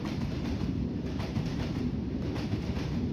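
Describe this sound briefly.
Long freight train of covered goods wagons rolling past close by: a steady rumble of steel wheels on rail with a regular clickety-clack as the wheel sets cross the rail joints.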